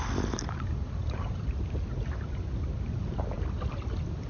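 Steady low wind rumble on the microphone, with a few faint small clicks.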